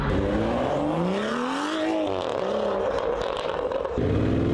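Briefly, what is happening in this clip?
Modified car engines and exhausts revving hard and accelerating away one after another, the pitch rising and falling again and again.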